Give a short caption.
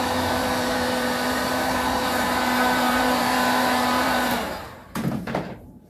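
Electric heat gun blowing hot air: a steady rush of air with a motor hum.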